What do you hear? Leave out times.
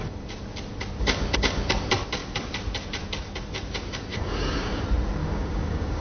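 Cloth rubbing over a drawing.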